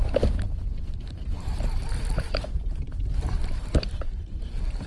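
Wind buffeting the microphone as a steady low rumble, over the rustle of a jacket and the handling of a baitcasting rod and reel. A sharp knock comes about four seconds in as the rod is swung.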